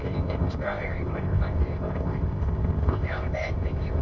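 A woman talking over a steady low rumble inside a car cabin.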